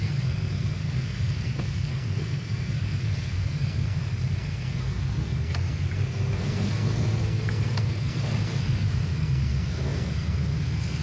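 Car driving over a wet, slushy road, heard from inside the cabin: a steady low engine and road rumble with a hiss of tyres through the slush.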